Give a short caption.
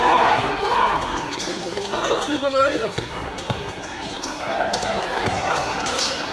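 Live arena sound of a basketball game: the ball bouncing on the hardwood court amid the voices of players and crowd in a large hall.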